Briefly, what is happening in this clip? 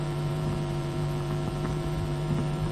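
Steady electrical mains hum: a low buzz with a stack of evenly spaced overtones, unchanging throughout.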